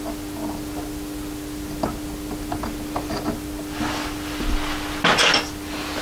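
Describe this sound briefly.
Small metal parts and tools clinking against each other as they are handled at a machine.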